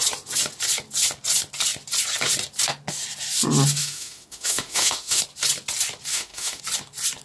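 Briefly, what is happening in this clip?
An oracle card deck being shuffled by hand.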